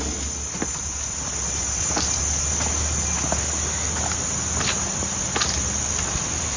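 Steady high-pitched drone of insects calling, with a few faint clicks of footsteps on paving stones.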